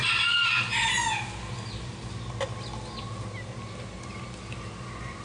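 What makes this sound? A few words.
rooster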